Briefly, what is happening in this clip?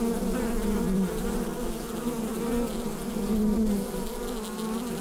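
A honeybee hive buzzing: many bees humming together in a steady, dense drone that swells and dips slightly in loudness.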